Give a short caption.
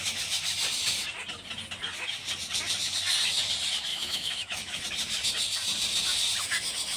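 Egret nestlings calling to be fed.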